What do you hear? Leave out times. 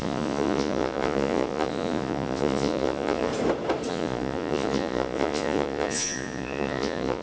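ICE high-speed train rolling slowly past, with a continuous rumble of wheels on rail.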